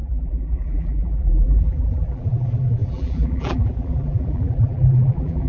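Steady low engine and road rumble inside a Ford F-150 pickup's cab while driving, with a single sharp click about three and a half seconds in.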